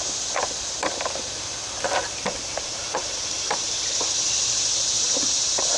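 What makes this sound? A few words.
insects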